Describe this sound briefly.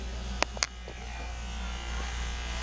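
Electric hair clippers buzzing steadily during a haircut.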